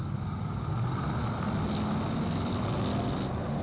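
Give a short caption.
A pack of dirt-track stock cars racing, their engines running hard and loud without a break, swelling several times as the field passes.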